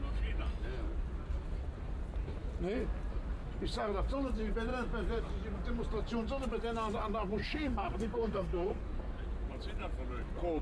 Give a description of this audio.
konversationen wartender taxifahrer an kölns touristenmeile dom - zufalls aufnahmen an wechselnden tagen, soundmap nrw: social ambiences/ listen to the people - in & outdoor nearfield recordings